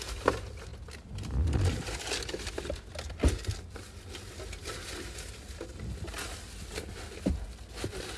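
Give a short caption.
Hand tools clinking and knocking against metal under the hood as the alternator's mounting bolts are tightened with a socket wrench. The clicks are scattered.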